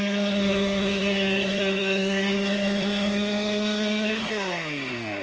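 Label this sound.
chainsaw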